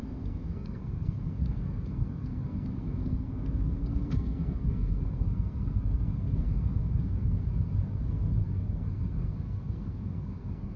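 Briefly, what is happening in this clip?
Car running through city streets, heard from inside the cabin.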